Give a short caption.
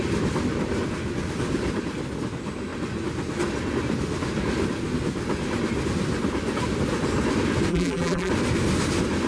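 Freight train's open-top coal cars rolling past close by: a steady rumble of steel wheels on rail, with repeated clacks as the wheels cross rail joints, swelling and easing as the cars go by.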